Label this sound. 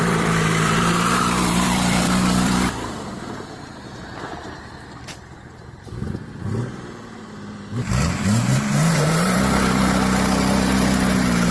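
SUV engine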